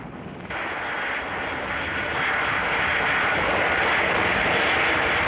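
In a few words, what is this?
helicopter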